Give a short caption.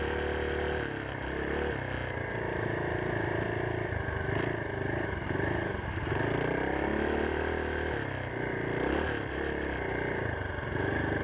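Off-road engine riding a dirt track, revving up and down again and again as it accelerates, shifts and backs off.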